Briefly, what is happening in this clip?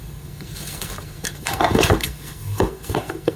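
Hands handling a boxed card deck and its cardboard box: light rustles of card stock and paperboard with a few sharp clicks and taps.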